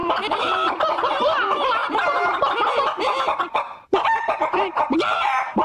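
Several hens clucking over one another in a dense, continuous chatter, breaking off briefly about four seconds in and then starting again.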